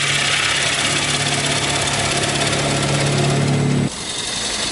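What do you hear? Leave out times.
A turning tool cutting into the face of a pine disc spinning on a wood lathe, hollowing a small recess: a rough scraping hiss of wood being shaved, in several passes broken by brief pauses.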